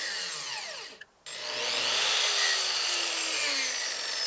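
Circular saw running and cutting through a plywood deck sheet. It breaks off sharply for a moment a little over a second in, then cuts on and stops near the end.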